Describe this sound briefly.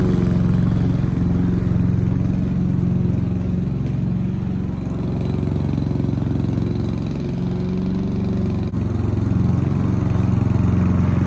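Hayter Harrier 48 petrol roller lawn mower running steadily while cutting grass.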